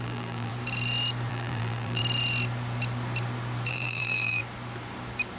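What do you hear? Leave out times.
Graupner MX-20 radio transmitter beeping as its keys are pressed to step a servo travel value.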